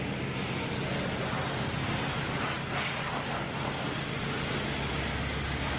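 High-pressure wand at a self-serve car wash spraying water onto a car, a steady loud hiss with a low hum underneath.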